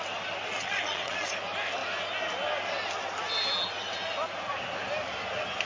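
Stadium crowd noise from a football match broadcast: a steady din of many distant voices, with no clear single voice standing out.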